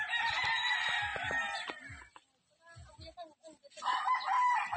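A rooster crowing twice, each crow about two seconds long, the second louder than the first.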